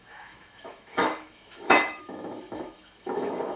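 Clinks and clatter of dishes and cutlery: two sharp clinks about one and one and a half seconds in, the louder second one ringing briefly, then more clattering near the end.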